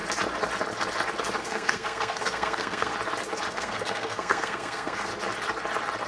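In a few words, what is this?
sizzling oil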